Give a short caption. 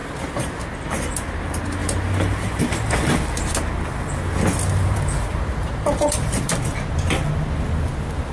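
Hens pecking feed at galvanized metal treadle feeders: scattered sharp taps and clicks of beaks and feet on the metal plates and feeder.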